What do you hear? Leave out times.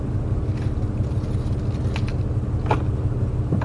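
Pickup truck's engine idling with a steady low hum heard from inside the cab, with a few sharp clicks and knocks of things being handled.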